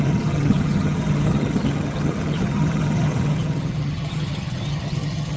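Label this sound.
airship engine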